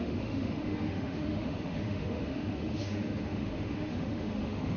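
Steady low rumbling background noise, with a brief hiss about three seconds in.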